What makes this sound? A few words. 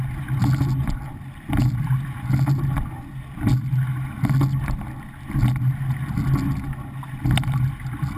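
rowing shell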